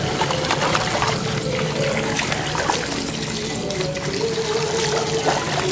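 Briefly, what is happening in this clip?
Water from an outdoor tap running steadily into a basin of water, with many small splashes as a dog drinks from the stream and paws at the water in the basin.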